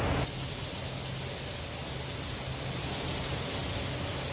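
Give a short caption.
Paint booth ventilation running with a steady hum.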